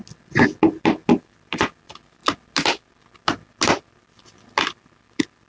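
Hard plastic card holders clicking and knocking against each other as a stack of cased trading cards is shuffled through by hand: about a dozen sharp, uneven clicks.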